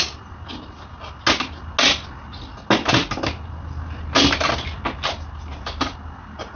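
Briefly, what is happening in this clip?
Irregular clicks, clacks and knocks of plastic and metal photocopier parts being handled and worked loose by hand while the machine is taken apart.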